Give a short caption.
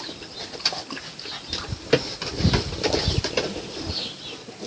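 French bulldog puppies splashing and lapping in shallow water in a plastic paddling pool.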